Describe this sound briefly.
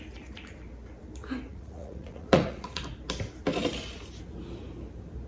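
Plastic pump-bottle head of a COSRX snail mucin essence: light clicks as the pump head is twisted to unlock it.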